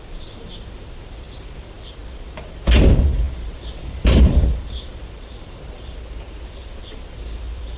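A plastic IBC water tank in its steel cage, tipped back upright onto its pallet, landing on the ground with two loud thuds about a second and a half apart.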